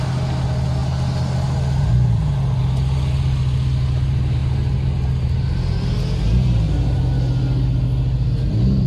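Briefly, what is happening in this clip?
Off-road 4x4's engine running at low revs as it crawls along the trail, with about seven short throttle blips, each a quick rise and fall in pitch.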